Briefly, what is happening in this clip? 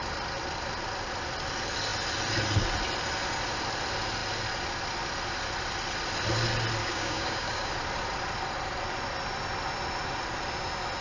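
Steady road, tyre and engine noise inside a Hyundai Genesis sedan cruising at highway speed. Five short low thumps come through scattered across the stretch.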